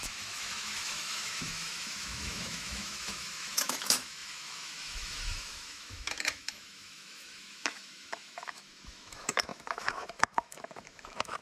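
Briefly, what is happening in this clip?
Close handling noise: plastic yogurt cups and Lego train parts clicking, tapping and knocking as they are handled and set onto a Lego wagon.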